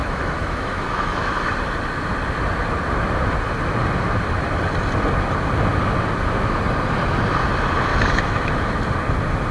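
Steady wash of sea surf with wind on the microphone, and a faint short click about seven and a half seconds in.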